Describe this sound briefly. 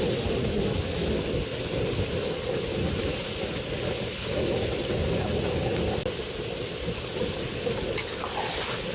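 Squid, shrimp and scallops frying in a wok with a steady sizzle.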